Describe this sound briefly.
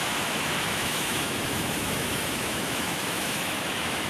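Lake waves washing in through floating ice chunks and slush at the shoreline: a steady, even rush of water with no distinct breaks.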